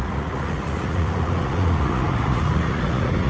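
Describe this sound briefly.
Motor vehicle engine running steadily with a low hum, over street traffic noise.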